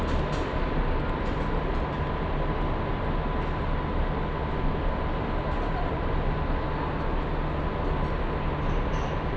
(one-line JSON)
{"title": "Ruzafa, Valencia, Valencia, España - Tren Diesel", "date": "2015-04-20 08:22:00", "description": "Tren Diesel en estación de Valencia. Luhd binaural", "latitude": "39.47", "longitude": "-0.38", "altitude": "18", "timezone": "Europe/Madrid"}